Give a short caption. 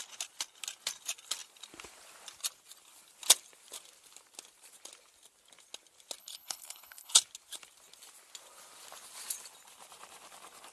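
Ice tool picks striking water ice on a lead climb.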